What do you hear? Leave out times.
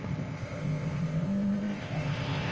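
Engine of a small four-wheel-drive vehicle climbing a sand dune under load.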